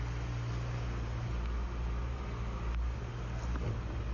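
Jetboat engine idling with a steady low hum, over the rush of a fast, shallow river.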